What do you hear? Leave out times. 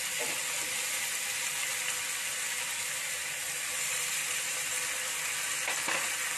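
Water poured into a hot wok of stir-fry sizzling loudly and steadily as it hits the pan.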